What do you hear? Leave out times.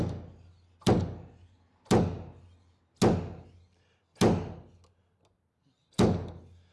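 Slide hammer pulling a glue tab on a dented car door.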